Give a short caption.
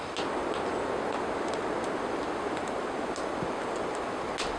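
Wood campfire crackling: a few scattered sharp pops over a soft steady hiss.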